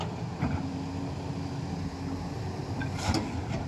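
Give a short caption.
Excavator's diesel engine running steadily, with a few sharp knocks now and then.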